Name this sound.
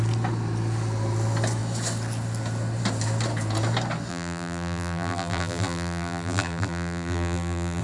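backhoe loader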